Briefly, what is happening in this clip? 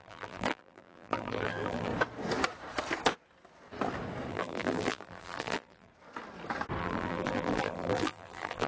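Skateboards rolling on concrete, with sharp clacks of tail pops and landings. The rolling noise stops and restarts abruptly several times across a series of short takes.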